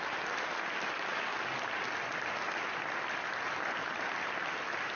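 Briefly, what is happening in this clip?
Audience applauding.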